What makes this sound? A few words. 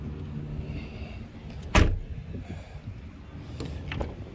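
car tailgate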